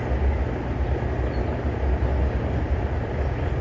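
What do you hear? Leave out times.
Wind rumbling on the microphone.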